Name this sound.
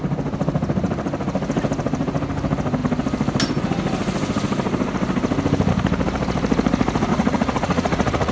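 helicopter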